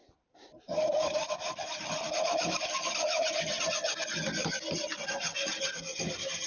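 Hacksaw with a 24-teeth-per-inch blade sawing through 3/4-inch low carbon steel pipe held in a vise, in steady two-handed strokes using the whole length of the blade, with a steady note running through the cutting. It starts about half a second in, after a few light clicks.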